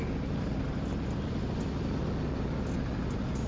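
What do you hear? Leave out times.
Riding motorcycle: heavy wind rush over a low engine rumble.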